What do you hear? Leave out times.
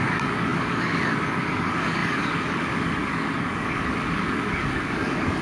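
New Holland T7.245 tractor's six-cylinder diesel engine running steadily under load while pulling a Lemken reversible plough through the soil, slowly fading as the tractor moves away.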